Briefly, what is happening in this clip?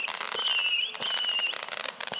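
500-gram Saturn missile cake firing a rapid, continuous volley of small missiles. Each missile whistles shrilly as it climbs.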